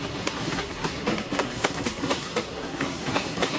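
Steel wheels of freight cars and a caboose clicking and knocking over the rail joints as the end of a train rolls past, several uneven clicks a second over a low rumble.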